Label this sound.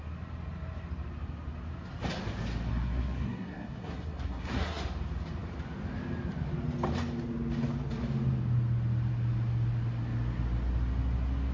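garbage truck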